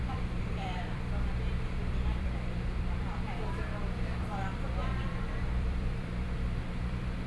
Toucheng Township, Yilan County - Local Train
from Daxi Station to Dali Station, Binaural recordings, Zoom H4n+ Soundman OKM II